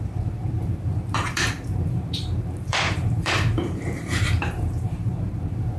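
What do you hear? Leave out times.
A metal serving spoon clinking and scraping against a cast-iron skillet and a glass plate while bread pudding is dished up. The sharp clinks come in scattered clusters.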